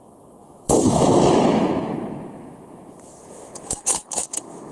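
A single rifle shot from a Ruger Precision Rifle in 6.5 Creedmoor with a Terminator T2B muzzle brake, a sharp crack about a second in followed by a long echo that dies away over about a second and a half. About three seconds later comes a quick run of four sharp clicks.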